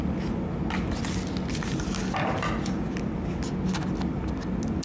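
Scissors snipping open a foil trading-card pack, with light crinkling of the wrapper and small clicks of handling, over a steady low hum.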